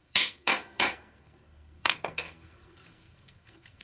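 Three sharp hammer blows on the end of an electric radiator cooling-fan motor's shaft, driving the armature out of its bearing. About two seconds in come two lighter knocks, then faint rattling as the motor comes apart.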